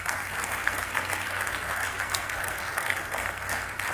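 Congregation clapping: a steady round of applause from many hands.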